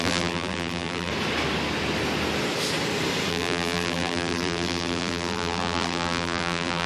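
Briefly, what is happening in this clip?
Heavy road traffic passing close by: diesel trucks and motorcycles driving past, with continuous engine and tyre noise.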